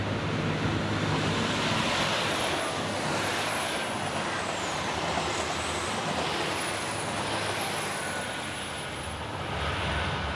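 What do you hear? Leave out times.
Chizu Express HOT7000 series diesel railcar passing close at speed: a loud, steady rush of wheels on the rails over the low drone of its diesel engines.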